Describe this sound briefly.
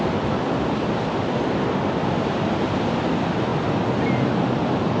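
Steady rushing background noise with no distinct sounds in it.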